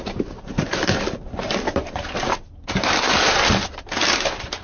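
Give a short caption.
Crumpled brown kraft packing paper rustling and crinkling as it is pulled out of a cardboard box, in irregular bursts with sharp handling knocks and clicks.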